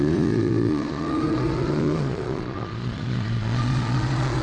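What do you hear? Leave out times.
Single-cylinder pit bike engine, heard from on the bike, revving up in repeated rising sweeps as it accelerates out of corners and dropping back off the throttle between them.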